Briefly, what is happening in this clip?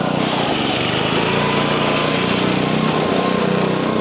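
Old riding lawn mower's small engine running under load, its speed rising and falling again and again as the mower is driven hard and popped into wheelies.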